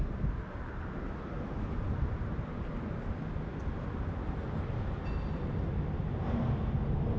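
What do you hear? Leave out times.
Trams pulling into a street tram stop.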